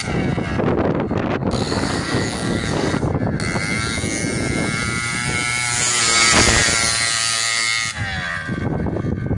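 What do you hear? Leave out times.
Small engine of a motorized bicycle buzzing as it is ridden.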